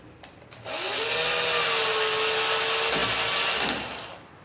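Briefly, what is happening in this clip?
Cordless drill driving a screw into a pine board.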